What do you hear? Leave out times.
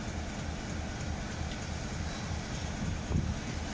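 GWR Manor class steam locomotives at a station platform: a loud steady hiss of steam over a low rumble.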